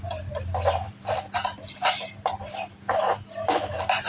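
Thin metal knitting needles clicking and tapping against each other in small, irregular ticks as stitches are slipped from one needle onto double-pointed needles.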